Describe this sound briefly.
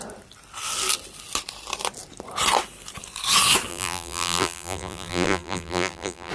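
Close-miked chewing of juicy apple pieces.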